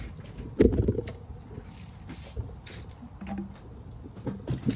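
Irregular clicks and knocks, with a louder thump about half a second in.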